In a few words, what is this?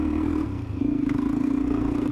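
motorcycle engine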